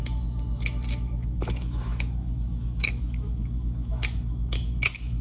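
Sharp metallic clicks of a balisong (butterfly knife): its handles and latch clack as it is pulled from its case and swung open. There are about eight separate clicks, the loudest a little past four and a half seconds in, over a steady low hum.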